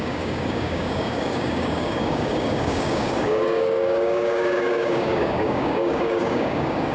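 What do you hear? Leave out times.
Steam-hauled passenger train crossing a steel girder rail bridge: its rumble and wheel clatter grow louder as it comes closer.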